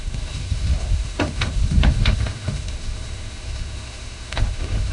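Egg-washed Monte Cristo sandwiches frying on a Blackstone flat-top griddle: a steady sizzle over a low rumble. A few sharp clicks come in a cluster between about one and two and a half seconds in, and a couple more near the end.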